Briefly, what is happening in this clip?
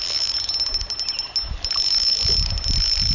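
Spinning reel cranked close to the microphone: a whirring, ticking gear noise with a thin high whine that comes and goes as the handle turns.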